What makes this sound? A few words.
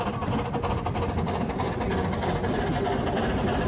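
steam locomotive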